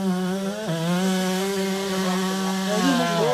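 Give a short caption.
Two-stroke motocross bike engine revved hard and held at high revs while the bike is stuck in deep mud.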